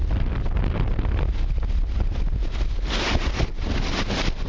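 Strong wind buffeting the microphone aboard a Snipe sailing dinghy, over water rushing past the hull; a louder hiss of spray comes about three seconds in.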